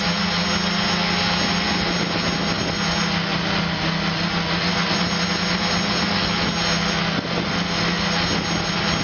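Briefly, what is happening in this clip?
Electric motors and propellers of a small camera drone buzzing steadily in flight, heard from the camera on board. The pitch wavers slightly as the motor speeds shift.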